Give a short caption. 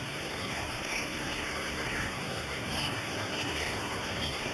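Waterfall: the steady, even rush of falling water, unchanging throughout.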